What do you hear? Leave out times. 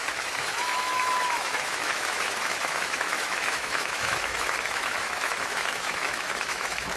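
Audience applauding and cheering.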